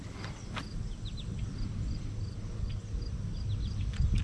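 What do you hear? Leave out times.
Low rumble of wind on the microphone.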